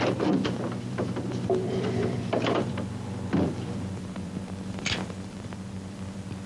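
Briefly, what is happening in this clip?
Door and latch sounds: scattered soft knocks and clicks.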